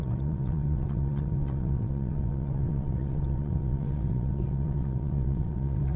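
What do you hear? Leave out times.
Airbus A340-300 cabin during taxi: the engines at taxi idle give a steady low drone with a constant hum and a thin high tone. Light ticks and rattles come now and then.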